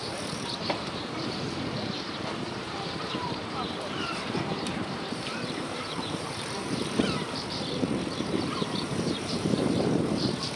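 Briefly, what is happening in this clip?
Bicycle riding over paving, heard from the bike itself: a steady noisy rush with small irregular rattles and clicks, and people's voices at times.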